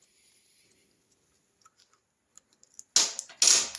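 A small open-ended spanner working a steel pillar bolt on the points plate: a few faint metal clicks, then a louder noisy metal clatter lasting under a second, about three seconds in.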